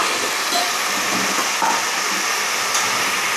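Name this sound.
frying vegetables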